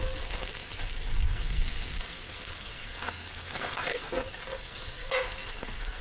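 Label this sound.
frying food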